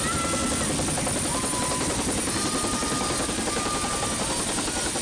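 A Marine Corps UH-1 Huey helicopter flying low on its approach to land, its rotor chop steady and very loud.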